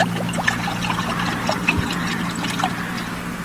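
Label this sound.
pouring water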